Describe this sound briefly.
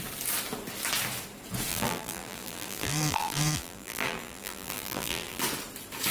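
Black plastic wrapping and packing tape being torn and crinkled by hand as a parcel is unwrapped: irregular rustles, rips and knocks.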